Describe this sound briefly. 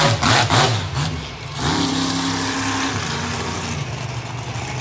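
Monster truck engine revving hard and dropping back again and again.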